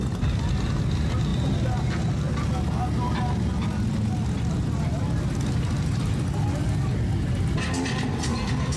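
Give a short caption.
Steady low rumble of motorcycle engines idling and rolling slowly past, continuous throughout, with people's voices faintly over it.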